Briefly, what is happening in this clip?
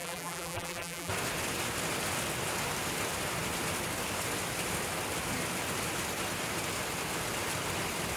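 Heavy rain pouring steadily during a thunderstorm, a dense, even hiss and patter of drops.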